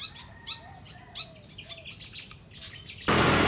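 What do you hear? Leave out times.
Birds chirping and twittering in quick short calls.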